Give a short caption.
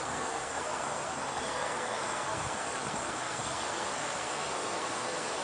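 Steady high insect trill held on one pitch with a faint fast pulse, over a quiet outdoor hiss.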